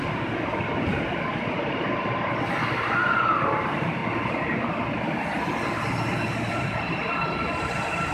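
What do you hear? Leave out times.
Osaka Metro 22 series subway train standing at the platform and running steadily.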